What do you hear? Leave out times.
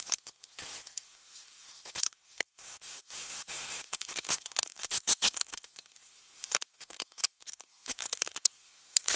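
Wooden parts of a bolted pallet-wood arm knocking, clattering and scraping as they are handled and set on a steel saw table, in irregular bursts of clicks and rubbing.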